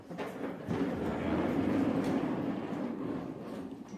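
Plastic chairs scraping and shuffling on a tiled floor as a roomful of people stand up together, a dense rumbling clatter that swells about a second in and fades near the end.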